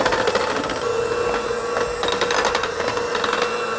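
KitchenAid electric hand mixer running steadily with a constant motor whine, its wire beaters clicking against a glass bowl as they mix flour into cake batter.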